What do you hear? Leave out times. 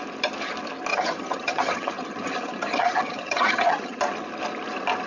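A flat metal spatula stirring chicken curry in a metal pot, scraping and clinking against the pot many times, over a steady sizzle from the cooking gravy.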